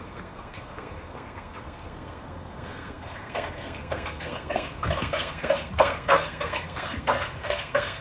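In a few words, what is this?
dog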